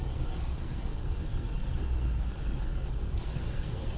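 Steady low rumble of a Ford F450's 6.7-litre Power Stroke V8 turbodiesel, heard from inside the cab as the truck moves slowly.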